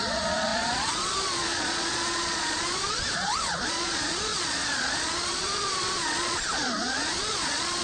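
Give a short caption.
FPV drone's brushless motors and propellers whining, the pitch rising and falling constantly as the throttle changes. There are three brief drops in volume along the way.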